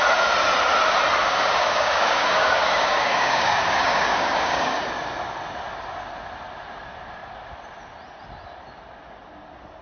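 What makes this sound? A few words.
steam train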